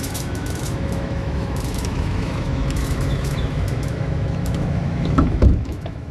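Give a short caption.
Steady low rumble of traffic and engines.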